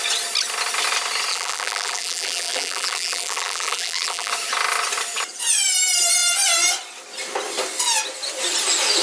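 Stick-welding arc crackling and sizzling against sheet metal. About halfway through it gives way to a wavering, high-pitched squeal.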